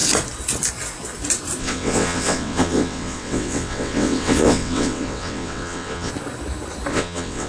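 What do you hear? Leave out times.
Cardboard product box handled and opened by hand: scattered light scrapes, rustles and taps.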